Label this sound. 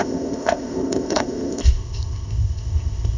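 screwdriver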